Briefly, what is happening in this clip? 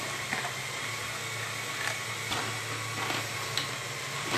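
Lego Technic electric motors driving the conveyors and mechanisms of a Lego Great Ball Contraption: a steady whine and hum of motors and gearing.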